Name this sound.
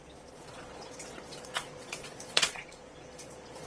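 tap water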